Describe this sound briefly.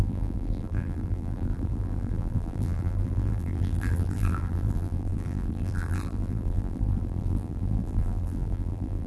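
Steady low hum with faint, scattered small clicks and rustles of handling.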